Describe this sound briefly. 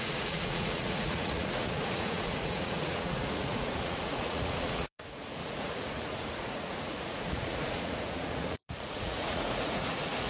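Ocean surf breaking and washing over a rocky shoreline, a steady rushing noise with three momentary drops to silence.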